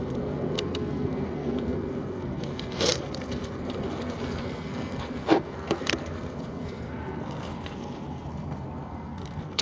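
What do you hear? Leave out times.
Steady wind and water noise with a low hum. Over it come several short clicks and knocks as live crab bait and a plastic crate are handled.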